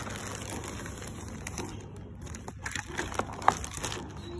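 Thin plastic carrier bag crinkling and rustling as hands dig through it and handle a foam takeaway box, with a few sharper crackles and taps in the second half.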